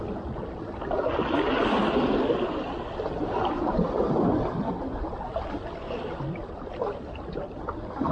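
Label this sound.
sea waves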